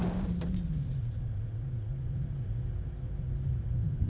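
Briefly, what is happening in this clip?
Suzuki Grand Vitara running toward the microphone on a gravel road, heard as a low rumble with a wavering engine note.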